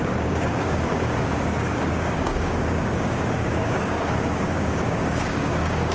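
Steady rushing background noise of an indoor inline hockey rink, with a low hum and a few faint clicks from play on the floor.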